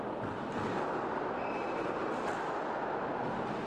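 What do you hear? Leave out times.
Squash ball knocked by a racket and off the court walls, a few sharp knocks, over a steady hiss.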